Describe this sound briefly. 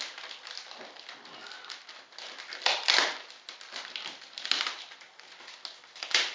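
Clear plastic vacuum-bagging film crinkling and rustling as it is handled and pulled by hand, in irregular bursts.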